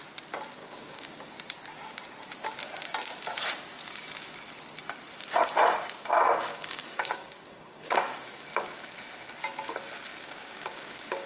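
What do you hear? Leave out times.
Cheese and spring onion flatbread sizzling in a frying pan.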